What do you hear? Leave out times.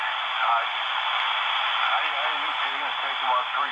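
R-2322/G military HF receiver tuned to 7.183 MHz on the 40-metre band, playing weak single-sideband voice signals over a steady hiss of band noise. The audio is narrow, with nothing above about 3.5 kHz.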